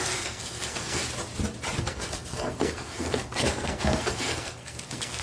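Plastic wrap rustling and crinkling, with light irregular knocks, as vacuum cleaner parts are handled in a cardboard box.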